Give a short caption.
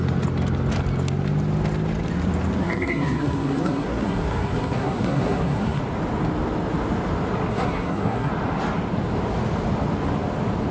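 1991 Buick Reatta's 3.8-litre V6 accelerating.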